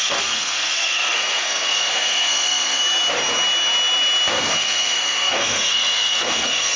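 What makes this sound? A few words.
jet engine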